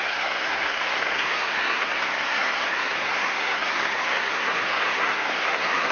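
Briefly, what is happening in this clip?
A large theatre audience applauding steadily as the opera cast take their curtain-call bows.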